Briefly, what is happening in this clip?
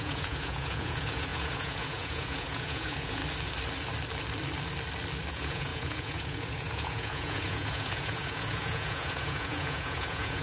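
Potato-filled dough rolls deep-frying in hot mustard oil in a kadai, a steady sizzle and bubbling of the oil around them.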